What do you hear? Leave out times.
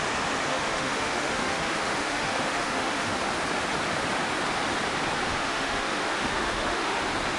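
Falling water from small waterfalls and cascades running over mossy rock, a steady rushing hiss.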